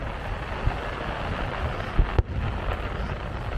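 Aerial fireworks going off: three deep booms, one near the start and two close together a little past the middle, over a steady rumble of wind on the microphone.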